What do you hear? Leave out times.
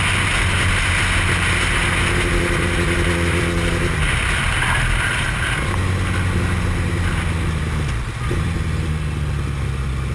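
Sport motorcycle ridden on the road, heard from the rider's helmet.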